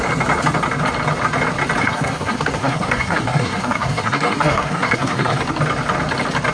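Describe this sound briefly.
Powered sugarcane mill (trapiche) running steadily while grinding cane: a loud mechanical drone with a fast, even rattle.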